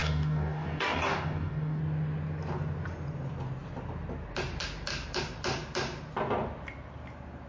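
Sharp metal taps and knocks from tools and carburetor parts being worked on a steel workbench while a small carburetor is stripped down: one knock about half a second in, a quick run of about seven taps at roughly three a second midway through, and one more near the end. A low steady hum underneath stops about two and a half seconds in.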